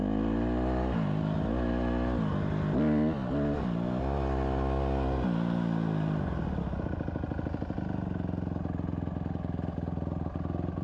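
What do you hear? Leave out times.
Honda CRF150R dirt bike's single-cylinder four-stroke engine running.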